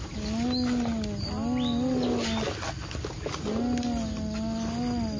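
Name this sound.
child voice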